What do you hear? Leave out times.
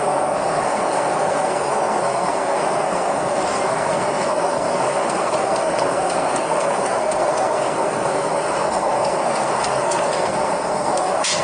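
Propane burner firing a small 5-inch melting furnace at full heat, running with a steady, even rushing noise.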